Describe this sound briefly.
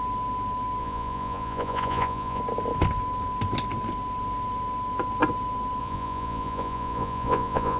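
A steady, pure test tone from a Rotel RVC240 FM CB radio receiving a tone-modulated signal from a signal generator, with scattered light clicks and knocks as hands work on its metal case.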